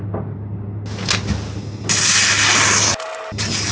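A paper packet being handled and opened: a sharp click about a second in, then about a second of loud rustling, crinkling paper, with softer handling noise near the end over a steady low room hum.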